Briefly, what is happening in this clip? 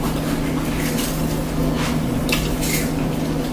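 Metal forks clinking and scraping on dinner plates during a meal.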